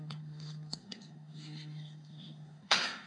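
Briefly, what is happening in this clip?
Diagonal cutters working small nails out of a painted wooden part: faint clicks.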